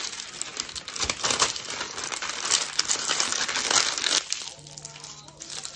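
Parchment paper crinkling and rustling as it is rolled tightly by hand around a soft filling and twisted at the ends. The crinkling is dense and crackly for the first four seconds or so, then eases off.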